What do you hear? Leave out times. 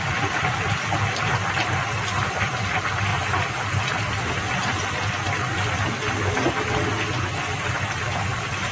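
Chicken-feet and vegetable soup bubbling in a wok over a gas burner: a steady hiss with many small pops.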